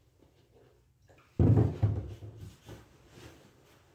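A sudden low thump about one and a half seconds in, dying away over about a second, followed by fainter knocking and handling sounds.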